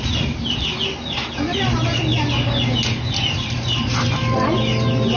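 Backyard chickens clucking, with rapid high chirps repeating throughout, and a single sharp knock near the end.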